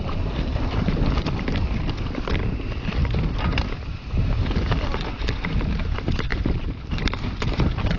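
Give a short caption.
Wind buffeting the rider's camera microphone on a fast mountain-bike descent, with tyres rumbling over the dirt trail and the bike rattling and knocking over roots and rocks.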